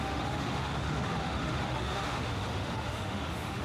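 Steady city street traffic noise with a low, even engine rumble underneath.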